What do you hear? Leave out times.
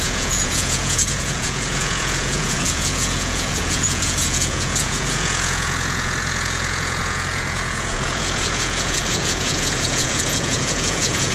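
Farm tractor's diesel engine running steadily at a constant speed.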